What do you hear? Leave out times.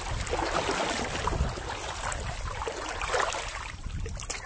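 Pond water sloshing and splashing as a person wades chest-deep through it, with many small irregular splashes.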